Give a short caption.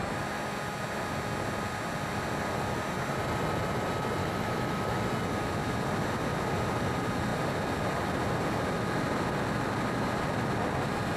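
Onboard sound of a small electric RC plane in flight: a steady rush of wind and propeller noise.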